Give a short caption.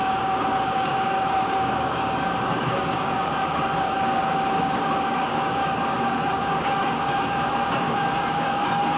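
Engine and running noise of a rail fire-patrol vehicle travelling along the track, loud and steady, with a high whine that slowly rises in pitch.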